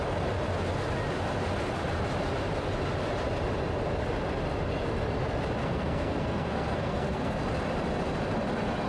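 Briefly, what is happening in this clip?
Freight cars of a long freight train rolling past, with a steady, loud noise of steel wheels on the rails.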